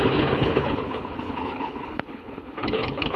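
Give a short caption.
Escorts 335 tractor's three-cylinder diesel engine running under load as it drives a front-mounted reaper cutting wheat, getting louder as it draws near.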